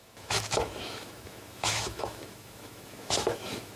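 Metal apple corer cutting into a raw green apple on a chopping board: three short cutting strokes about a second and a half apart, each ending in a sharp click.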